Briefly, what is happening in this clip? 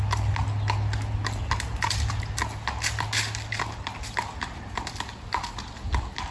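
Gaited horse's hooves clip-clopping on a paved lane in a quick, even rhythm as it is ridden past.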